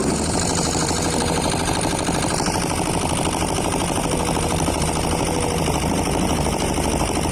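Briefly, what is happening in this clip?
XCMG XE215C tracked excavator's diesel engine running steadily under load as the machine digs soil and swings its bucket.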